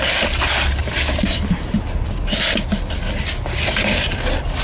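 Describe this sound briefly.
Dry granules shaken out of a cardboard bucket onto potting soil: a gritty, rustling hiss that comes in several short pours.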